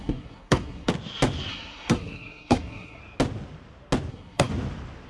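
Daytime fireworks: aerial shells bursting overhead in a steady string of loud bangs, about two a second, each trailing off in a short rolling echo.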